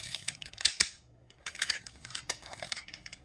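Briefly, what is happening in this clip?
Diecast metal model cars being handled: many small clicks and taps from doors, wheels and plastic parts.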